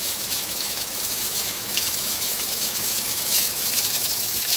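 Waterfall spray falling onto a rock face at close range: a steady splatter of droplets on wet stone, much like heavy rain.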